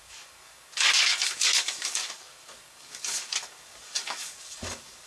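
Paper instruction sheets rustling and crinkling as they are handled and turned, in a cluster of crackly rustles about a second in, followed by a few fainter rustles.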